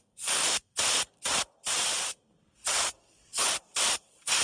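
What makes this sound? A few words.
air blow gun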